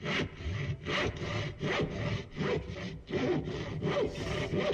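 Rhythmic rasping strokes, back and forth, about three every two seconds. Each stroke is a short scraping rush.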